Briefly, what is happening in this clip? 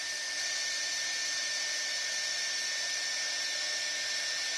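CNC router's high-speed spindle running steadily while its bit carves a relief into particleboard: a constant high whine with a hiss above it.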